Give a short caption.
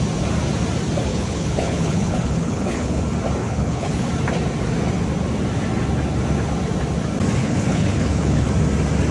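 Steady, loud machinery noise with a few faint clicks.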